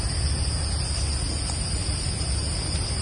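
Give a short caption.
A steady, high-pitched insect chorus that does not change, with a low rumble underneath.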